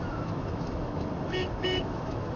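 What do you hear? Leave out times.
Steady road and engine noise inside a moving car's cabin.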